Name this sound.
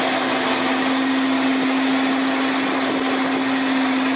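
truck engine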